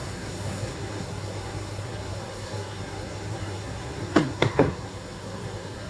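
Steady hiss with a low hum, and three quick knocks on a stainless steel cooking pot a little past halfway.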